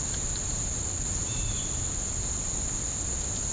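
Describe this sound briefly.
Steady high-pitched insect buzzing outdoors.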